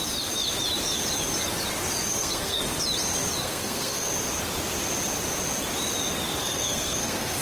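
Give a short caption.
Evening outdoor ambience by a forest pond.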